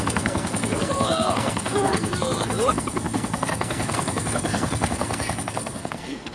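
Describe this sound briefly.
A rapid, even, chopping drone like helicopter rotors on the film soundtrack.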